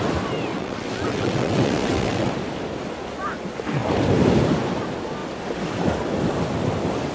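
Waves washing on a shore with wind rushing over them, swelling and easing, with the biggest surge about four seconds in.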